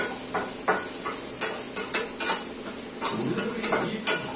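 Metal spatula scraping and clinking against a steel pan as chopped ridge gourd and onion are stirred, about two knocks a second, over a steady high hiss.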